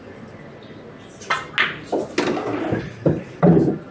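Pool shot: the cue tip strikes the cue ball about one and a half seconds in, followed by a quick series of clicks and knocks as the balls collide and one drops into a pocket, the loudest knock near the end.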